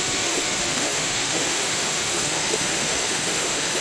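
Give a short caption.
Small rocky forest stream flowing over stones: a steady rush of running water.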